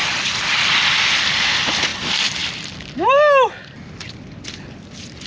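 A shark being hauled out of the shallows onto a shell beach, with splashing and scraping for about three seconds. A loud, short, rising-then-falling whooping shout follows, then a few faint ticks.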